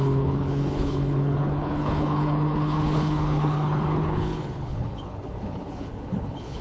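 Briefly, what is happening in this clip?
Small boat's two-stroke outboard motor running under way.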